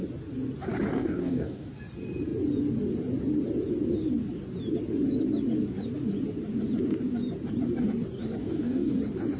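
Several domestic pigeons cooing over one another, a continuous low, wavering coo. A short noisy burst comes about a second in, and faint high chirps are scattered above the cooing.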